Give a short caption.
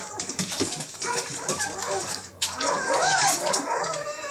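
A young puppy squeaking and whimpering faintly while it is bottle-fed: many short, high, rising-and-falling squeaks, mixed with soft clicks.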